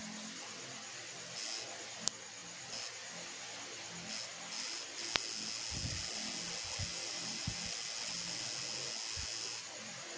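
Tattoo machine buzzing in a few short bursts, then running steadily for about four seconds before it stops. A couple of sharp clicks and some low bumps from handling come with it.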